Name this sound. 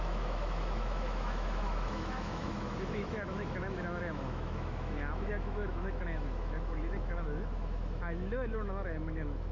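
boat engine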